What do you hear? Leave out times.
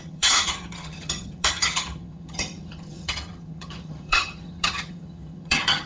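Plates clinking and clattering against each other as they are taken out of a dishwasher and stacked: a dozen or so sharp, irregular clinks.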